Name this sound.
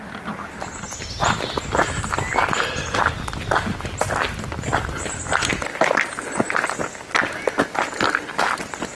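footsteps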